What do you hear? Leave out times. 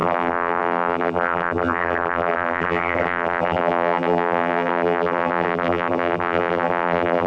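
Strong blizzard wind blowing hard and steadily. Gusts swell and rise in pitch several times.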